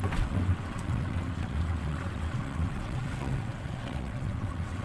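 Twin Yamaha 250 outboard motors idling with a steady low hum, the boat still moored.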